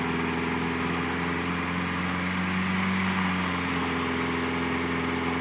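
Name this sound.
car engine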